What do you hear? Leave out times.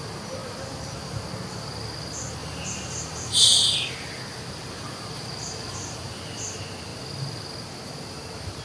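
Forest insects keep up a steady high-pitched drone with short chirps.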